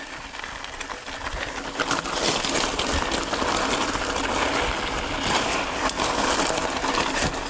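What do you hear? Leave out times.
Mountain bike rolling over a gravel desert trail: tyres crunching on loose stones and the bike rattling over bumps, with many small knocks.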